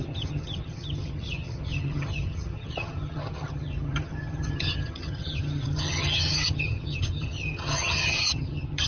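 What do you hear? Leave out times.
A knife blade drawn across a water-wetted sharpening stone, a rasping scrape with each pass.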